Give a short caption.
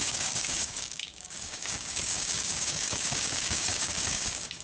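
A plastic bag rustling as cut okra is tossed in it to coat. Later come three loud bursts of crackling sizzle as coated okra goes into hot oil in a wok to deep-fry.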